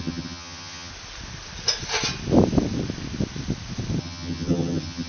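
Open flame of spilled priming petrol burning around a Borde petrol stove's burner as it preheats the vaporiser coil: an uneven, fluttering low rumble that swells and fades, with a brief hiss about one and a half seconds in.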